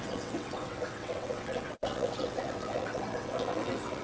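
Thick red chamoy sauce being spooned and poured over a stack of tortilla chips, running and dripping back into the bowl, with a brief cut to silence about halfway through.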